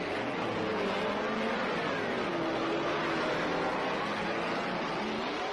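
Many racing car engines revving and accelerating together as the field pulls away at the start of the race, their pitches rising and falling over one another.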